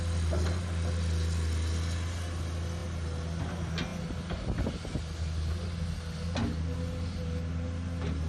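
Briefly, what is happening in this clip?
Komatsu PC210 excavator's diesel engine running steadily with a low hum, with several sharp knocks now and then.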